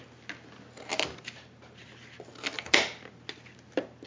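Kitchen knife cutting through baby carrots onto a thin plastic cutting mat: about half a dozen crisp, uneven cuts, the loudest about three seconds in.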